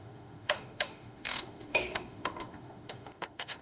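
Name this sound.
ratchet wrench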